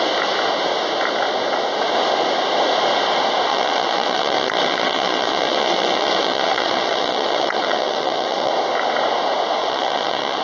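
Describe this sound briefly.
Sea waves breaking on a pebble beach and washing up the shore: a steady rush of surf that swells and eases with each set, with a few scattered sharp clicks.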